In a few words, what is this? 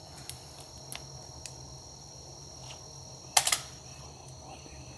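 wild turkey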